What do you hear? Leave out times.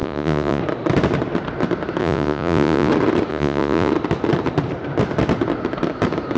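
Aerial fireworks display.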